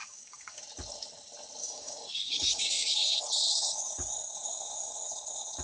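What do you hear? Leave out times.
Bosch Tassimo pod coffee machine brewing: coffee pours into a ceramic cup over a regular soft knocking from the pump.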